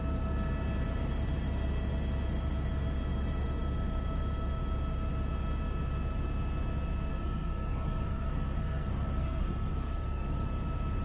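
Helicopter cabin noise in steady flight, heard from inside the cabin: a constant deep rotor and engine rumble with a steady turbine whine of several high tones on top.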